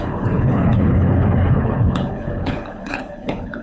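A metal pick prying the plastic bottom cover off a Photron P10 Bluetooth speaker: low rubbing and handling noise, then a few sharp plastic clicks as the cover works loose, the loudest a little past halfway.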